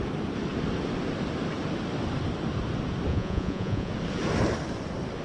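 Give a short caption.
Sea surf breaking and washing over rocks, a steady rush of waves with wind buffeting the microphone.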